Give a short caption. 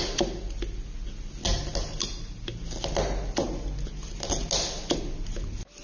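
Carving knife paring chips from a block of soft wood by hand: a string of short, irregular snicks and snaps as each stroke slices through, about a dozen in all.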